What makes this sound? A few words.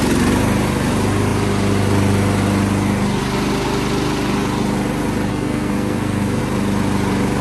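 lawn mower engine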